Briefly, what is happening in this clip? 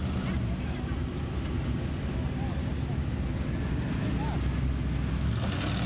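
Big-block V8 of a lifted Chevy truck running under load against a tow rope, revving hard in several long surges and dropping back in between.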